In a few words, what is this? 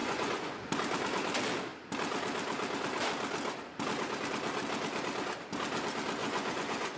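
machine gun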